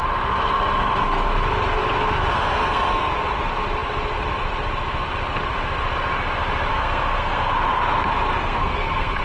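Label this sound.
motorcycle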